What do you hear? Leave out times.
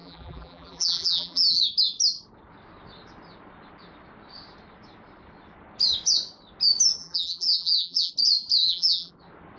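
Caged white-eye (mata puteh) singing four bursts of rapid, high twittering notes.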